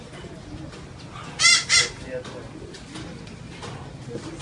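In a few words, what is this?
parrot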